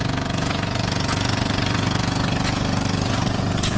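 Boat engine running steadily, a low even engine drone that holds throughout.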